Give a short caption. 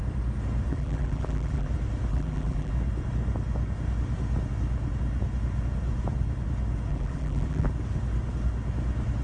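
Meon Kaiun ferry's diesel engines running steadily underway, heard on board as an unbroken low drone with a wash of noise above it.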